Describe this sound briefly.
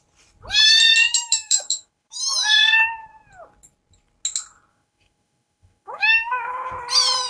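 Two young kittens meowing over and over in short, high-pitched calls, begging for food.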